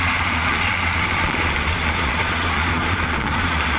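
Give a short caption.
Freefall wind rushing over the camera's microphone: a loud, steady rush with no breaks.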